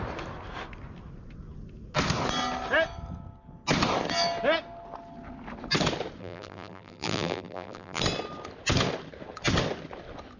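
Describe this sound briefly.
Gunshots fired at irregular intervals.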